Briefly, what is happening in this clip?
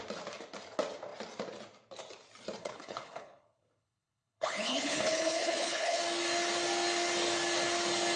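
Electric hand mixer beating chocolate cake batter in a bowl.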